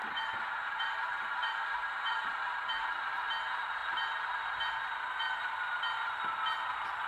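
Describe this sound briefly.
HO scale model train running on the layout: a steady whirring rush from the locomotive and wheels on the track.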